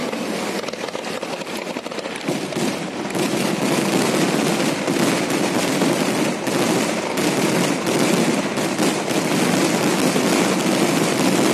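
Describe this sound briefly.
Fireworks display going off in a dense, continuous barrage of rapid crackling and bangs.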